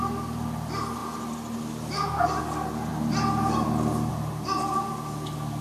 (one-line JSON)
{"title": "Lithuania, Kulionys, evening", "date": "2010-10-09 18:43:00", "description": "village amongst the woods, sacred place, dogs", "latitude": "55.31", "longitude": "25.56", "altitude": "163", "timezone": "Europe/Vilnius"}